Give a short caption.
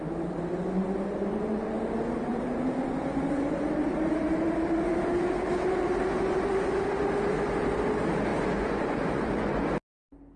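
Metro train pulling out of the station: its traction motors whine, several tones rising steadily in pitch as it gathers speed, over a rumble of wheels that grows louder.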